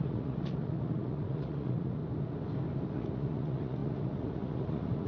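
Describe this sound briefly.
Steady airliner cabin noise of an Airbus A330-900neo in cruise, a dense low rush.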